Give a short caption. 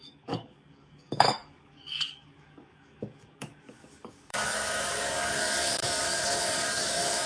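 Sharp metal knocks and clinks as an air-conditioner fan motor is taken apart, its rotor worked out of the stator.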